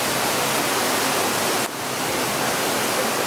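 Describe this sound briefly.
Steady rushing of a waterfall.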